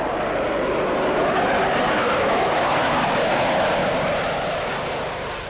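Jet aircraft flying past, its engine noise swelling to a peak about two and a half seconds in and then fading away.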